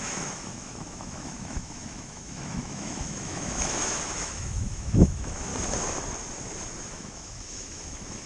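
Snow hissing and scraping under a snowboard as it slides slowly downhill, swelling and fading, with wind buffeting the microphone. One sharp thump about five seconds in.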